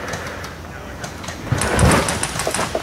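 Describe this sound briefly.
Mostly quiet.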